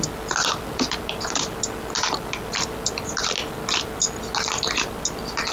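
Tarot cards being shuffled and handled, a run of irregular soft snaps and taps, a few a second. A brief falling hum of a voice comes right at the start.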